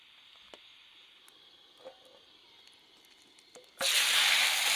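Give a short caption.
A portable gas burner hisses softly, with a few light knocks of a pan.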